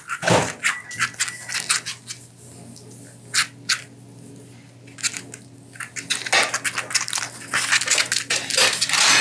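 Close rustling, rubbing and clicking from a hand petting a small dog and from handling of the phone, in irregular bursts. The loudest knocks come just under half a second in and about nine seconds in, over a faint, low, steady hum that begins about a second in.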